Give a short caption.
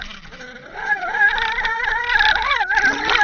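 Underwater sound picked up by a towed fishing camera: water rushing past the housing, with the boat's motor heard through the water as a steady, wavering drone.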